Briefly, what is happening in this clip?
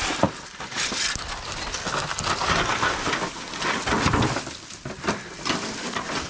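Irregular rustling and crunching of dry brush, leaf litter and tangled wire mesh underfoot and under a snake hook, in uneven bursts with a low rumble beneath.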